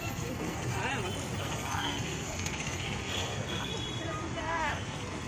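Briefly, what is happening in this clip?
Busy street traffic with two short vehicle horn honks.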